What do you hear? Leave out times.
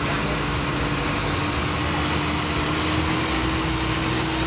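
Heavy truck's diesel engine running steadily at idle as the rig creeps along.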